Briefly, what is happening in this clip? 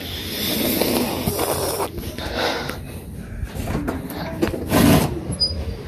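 Handling noise from a phone being moved about.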